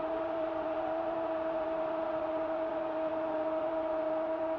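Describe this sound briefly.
A stadium crowd roaring after a goal, heard as a steady, unbroken wash of noise, with a constant droning tone running through it.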